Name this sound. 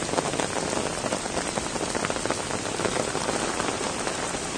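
rain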